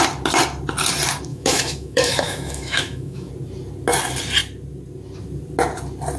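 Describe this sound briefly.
A metal spoon scraping and tapping against a stainless steel mixing bowl while scooping thick almond cream out of it: a string of irregular short scrapes and clinks, with a couple of brief pauses.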